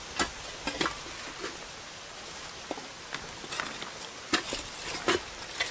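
Backfill soil and rocks being packed down with a long tamping bar: irregular dull thuds and gritty crunches of the bar striking the ground, some sharper clacks where it hits stones.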